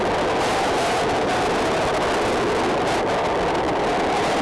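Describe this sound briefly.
Loud, constant noise from the onboard camera's microphone on an electric 6S RC car driving through the wet: a dense wash of wind, spray and drivetrain noise near full scale, with a mid-pitched whine that wavers up and down.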